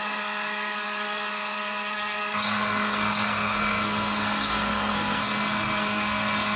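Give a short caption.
Homemade air-to-water heat pump running, a steady electric hum and buzz from its compressor and circulating water pump.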